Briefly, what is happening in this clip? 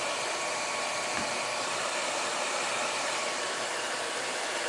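Hair dryer running steadily, blown over a freshly painted MDF plaque to dry the PVA paint.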